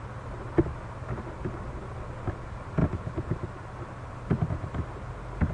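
Computer keyboard keys clicking in short, irregular strokes as text is typed, over a steady low hum.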